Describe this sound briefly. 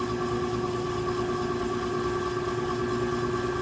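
Electric potter's wheel motor running at a steady speed, a constant hum.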